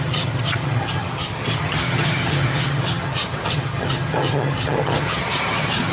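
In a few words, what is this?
paintbrush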